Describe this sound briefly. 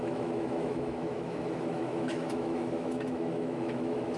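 Airliner engines heard from inside the passenger cabin while the plane taxis: a steady hum with several steady tones layered in it, and a few faint clicks.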